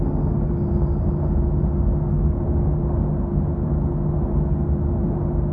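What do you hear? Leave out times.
KiHa 66 diesel railcar heard from inside the carriage: a steady low drone of engine and running gear with a constant hum tone.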